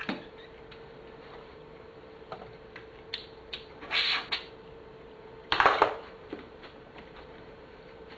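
Clicks, taps and clatter of hoses, fittings and tools being handled on a cluttered workbench. A short noisy rustle comes about four seconds in and a louder one about five and a half seconds in, over a faint steady hum.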